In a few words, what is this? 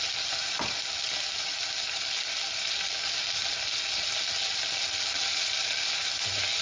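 simmering sauce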